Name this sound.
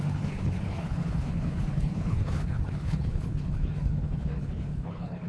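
boat engine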